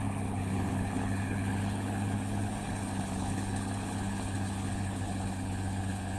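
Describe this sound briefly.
CAT D6R XL bulldozer's diesel engine running steadily with a low hum.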